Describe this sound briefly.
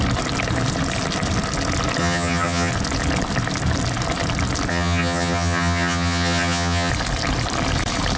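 Pot of fish paksiw with vinegar and tomatoes simmering on the stove: a steady bubbling hiss with many small pops and crackles.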